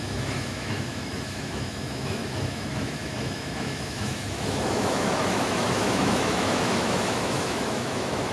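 Automatic rollover car wash machine running, with a steady rushing hiss that swells and gets louder about halfway through.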